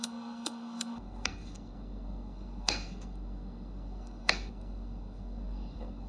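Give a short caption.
Kitchen knife tapping and cutting through slices on a wooden cutting board in irregular clicks and knocks. A few sharper clinks ring briefly, as from a ceramic bowl being touched.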